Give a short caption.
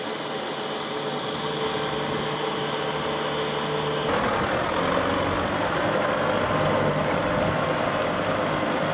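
Kubota M6040SU tractor's diesel engine running steadily under load while it works a muddy paddy field with its disc plough.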